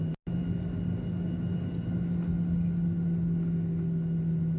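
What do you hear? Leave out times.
Jet airliner's turbofan engines and cabin noise heard from a seat over the wing during taxi: a steady rumble with a low hum and faint high whining tones.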